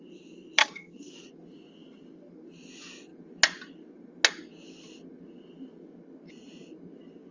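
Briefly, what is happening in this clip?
Light hammer taps on a hand-held necking tool set against a small forged iron bear head in the anvil's hardy hole, softening its hard edges.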